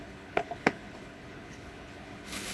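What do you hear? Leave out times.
Three small plastic clicks as a lip balm tube is capped and set down.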